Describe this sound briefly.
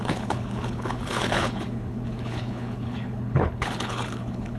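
Clear plastic packaging bag crinkling and rustling as it is pulled open and handled, with a few sharp crackles.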